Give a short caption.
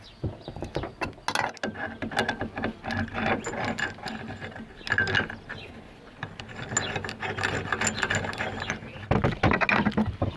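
A few single knocks.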